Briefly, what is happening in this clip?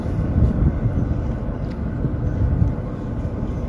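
Gusty low rumble of wind buffeting the microphone in open desert, with a faint steady hum underneath.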